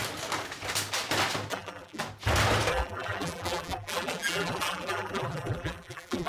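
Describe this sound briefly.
Repeated crashing, banging and thudding as a computer and other office equipment are hurled and swept off a desk.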